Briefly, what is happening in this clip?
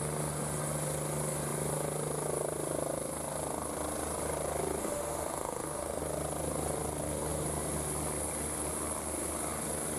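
Eurocopter EC-145 (MBB BK117C-2) helicopter running at full power for take-off: a steady high turbine whine from its twin turboshaft engines over the fast beat of the rotor.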